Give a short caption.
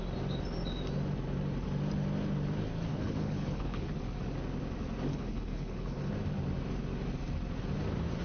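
Car driving slowly along a rutted dirt track, heard from inside the cabin.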